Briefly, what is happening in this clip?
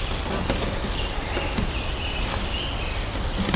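A metal utensil taps and scrapes against a nonstick frying pan in scattered clicks as an omelette is worked loose and folded. Under it runs a steady low rumble, with a few faint high chirps.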